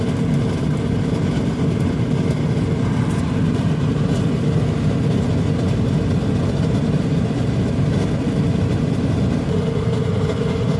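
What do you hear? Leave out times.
Steady whirring hum of a kitchen fan.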